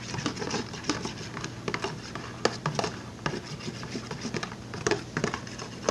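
A butter knife stirring a thick soapy mixture in a plastic container, scraping and tapping against the sides in quick, irregular clicks.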